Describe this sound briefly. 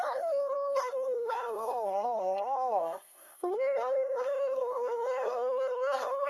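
Dogs howling together in a long, wavering chorus, the pitch sliding up and down around a steady centre.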